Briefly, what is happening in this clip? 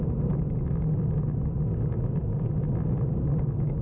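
Wind buffeting the microphone of a GoPro carried on a road bike during a fast mountain descent: a loud, steady low rumble.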